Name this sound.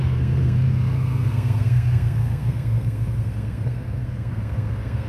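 car engines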